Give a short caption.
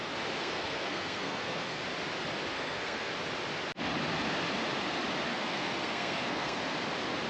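Steady rush of the Velo de Novia waterfall, running with heavy rainy-season flow.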